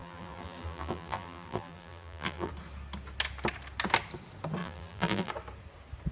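Kia Picanto's plastic air filter housing being worked loose and lifted out of the engine bay by hand: a run of irregular clicks, knocks and plastic clatter, the loudest about four seconds in.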